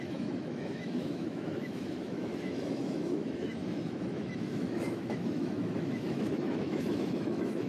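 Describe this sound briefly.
Double-stack container freight train rolling past: a steady rumble of steel wheels on rail, with clicking as the well cars' wheels cross rail joints.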